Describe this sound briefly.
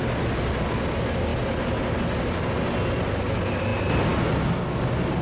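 Cane truck's diesel engine running as the loaded trailer pulls forward under the unloading crane, over a steady industrial din.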